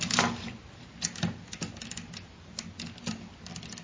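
Hard plastic parts of a Takara Masterpiece MP-36 Megatron transformable figure clicking irregularly as fingers prise leg pieces apart and fold a panel inward, over a faint low hum.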